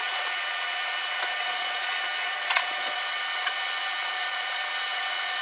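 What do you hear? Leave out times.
Steady electrical hum with several high whining tones over a soft hiss.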